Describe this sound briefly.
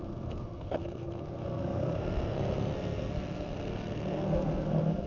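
Motorcycle engine running as the bike rolls along, over steady road and wind noise.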